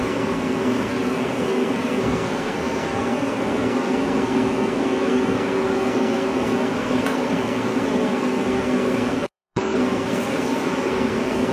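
Steady hum of a cosmetic skin-treatment machine running, a few held tones over a noisy whir. The sound drops out completely for a moment about nine and a half seconds in.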